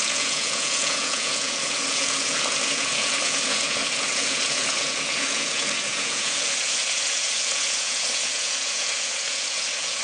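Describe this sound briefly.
Chicken thighs sizzling steadily as they sear in hot oil in an enamelled cast-iron pot.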